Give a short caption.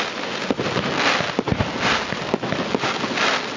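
Fireworks display: aerial shells going off in a rapid, irregular series of sharp bangs over dense crackling that swells and fades.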